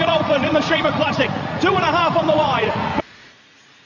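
English horse-race commentator calling the finish of the race in a race broadcast, cutting off suddenly about three seconds in, followed by near silence.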